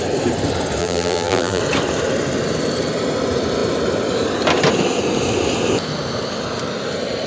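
A steady low rumbling noise with a few light knocks. Its character changes abruptly about two-thirds of the way through.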